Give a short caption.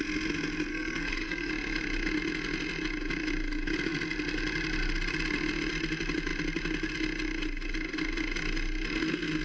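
Enduro dirt bike engine running while riding along a trail.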